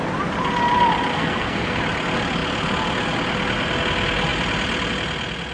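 Street traffic noise: a steady rumble of cars and engines, fading out near the end.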